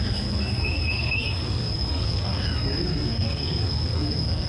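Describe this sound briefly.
Summer outdoor ambience: a steady high-pitched insect trill, with a few short bird trills and scattered faint chirps over a low background rumble.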